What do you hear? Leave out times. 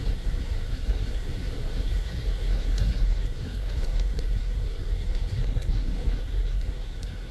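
Car driving on a dirt road, heard from inside the cabin.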